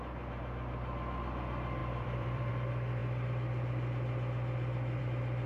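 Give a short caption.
Tractor-driven FOGO 27 kVA PTO generator running with a steady low drone.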